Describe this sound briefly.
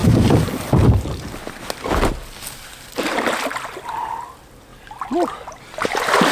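Lake water splashing and sloshing as a person wades in and swims.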